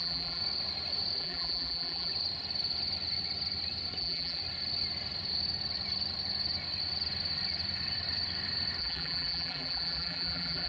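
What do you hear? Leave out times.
Crickets chirping steadily.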